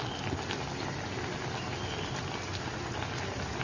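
Parippu vada (lentil fritters) deep-frying in hot oil: a steady sizzle with fine crackling.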